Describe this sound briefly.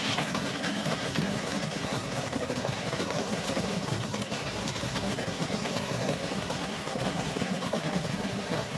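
Battery-powered kids' ride-on motorcycle driving over gravel: its hard plastic wheels grind and rattle steadily on the stones as the drive motor runs.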